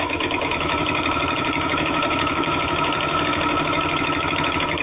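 A Janome-made New Home manual zigzag sewing machine with metal gears running at a steady speed, stitching through eight layers of heavy denim. It keeps a fast, even stitching rhythm with no slowing or strain.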